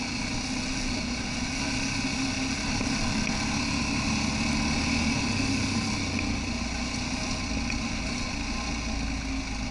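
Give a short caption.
Yamaha XT660R's single-cylinder four-stroke engine running at a steady, low speed while the bike is ridden along a track.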